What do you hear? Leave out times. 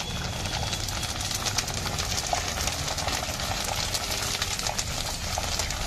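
Green chillies deep-frying in hot oil in a large iron kadai: a steady, dense sizzle and crackle.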